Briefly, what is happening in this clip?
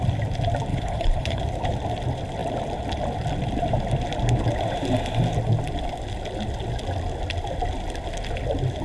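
Underwater sound picked up by a camera moving over a coral reef: a steady muffled rush and rumble of water around the camera, with scattered faint clicks.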